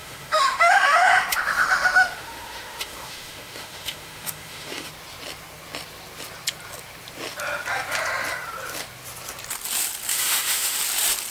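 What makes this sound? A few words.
rooster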